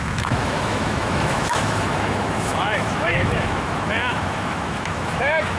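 Distant shouts from players on an outdoor ball field, a few short calls from about halfway through, over a steady outdoor background with a few faint sharp knocks.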